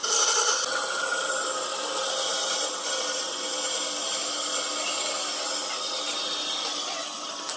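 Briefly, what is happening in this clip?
Band saw cutting through a thick wooden board along a curved line: a steady sawing noise with a few brief dips in level.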